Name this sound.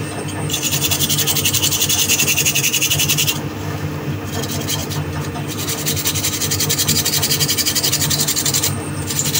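scrubbing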